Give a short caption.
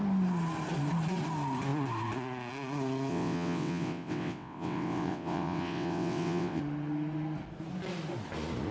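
Peugeot 208 T16 R5 rally car's turbocharged 1.6-litre four-cylinder engine at full stage pace, its pitch climbing and dropping again and again through gear changes and lifts, with several short sharp cracks.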